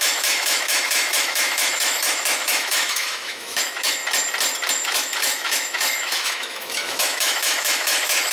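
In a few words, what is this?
power hammer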